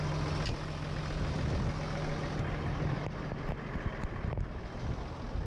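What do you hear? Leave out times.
Case IH Puma CVX tractor's diesel engine idling steadily, with a few sharp clicks and knocks of handling among the machinery.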